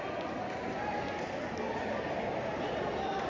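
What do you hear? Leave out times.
Crowd of spectators chattering in a large, echoing gymnasium during a basketball game.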